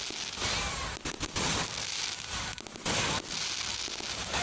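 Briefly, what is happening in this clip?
Aerial fireworks going off in a rapid, unbroken series of bangs and crackling pops from shells bursting overhead.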